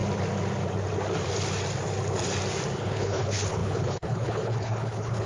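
Wind buffeting the microphone over open water, with gusts swelling several times and a low steady hum underneath. The sound breaks off for an instant a little past halfway, then the wind noise goes on.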